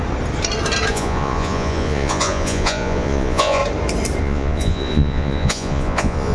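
Scattered sharp clicks and taps of a large knife on a wooden chopping block as a fish is scaled and cut, over a steady low rumble of background noise.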